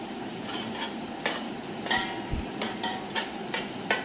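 Metal spoon scraping and clinking against the bottom and sides of a metal cooking pot as it spreads thick gravy around, a run of short scrapes, about two a second.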